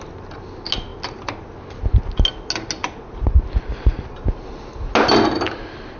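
Metal clicks, knocks and low thumps from an Atlas metal lathe being set up by hand with its motor off, as the tailstock is locked and the four-jaw chuck handled, with a louder metallic clatter about five seconds in.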